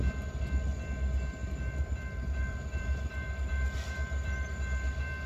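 Diesel locomotives shoving a cut of freight cars slowly along the track: a low rumble that rises and falls, with several steady high ringing tones held over it.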